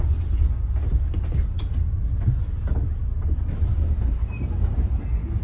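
Interior of a moving double-decker bus: a steady low engine and road rumble with scattered knocks and rattles from the body, growing quieter near the end as the bus slows towards a stop.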